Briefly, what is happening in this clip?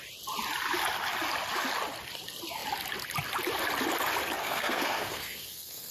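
Small waves lapping against a rocky lakeshore.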